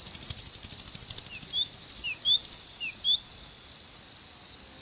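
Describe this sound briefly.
Cricket chirring: a continuous high-pitched trill that never stops. A few short chirps and some lower, separate animal calls sound over it at intervals.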